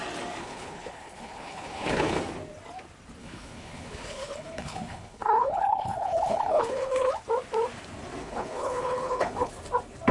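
Brown hens calling: a run of wavering, drawn-out clucking calls from about five seconds in, with more steady calls near the end. A short rustling noise comes about two seconds in.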